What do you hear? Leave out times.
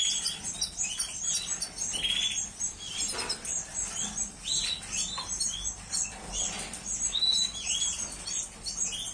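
Canaries chirping: a steady stream of short, high chirps with repeated down-slurred calls.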